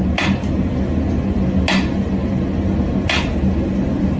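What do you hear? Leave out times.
A thin stream from a tap running into a plastic bottle, with brief voices.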